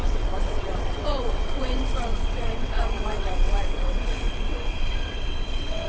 Soundscapes > Urban
New York Subway C Line
Subway Announcement and movement in New York.
Announcement, NewYork, Underground